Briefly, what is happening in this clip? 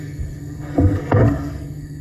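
A metal spoon knocking against a glass baking dish while spreading whipped cream.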